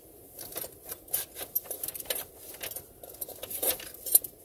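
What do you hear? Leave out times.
Objects being handled and rummaged through: an irregular run of small clicks, clinks and rustles.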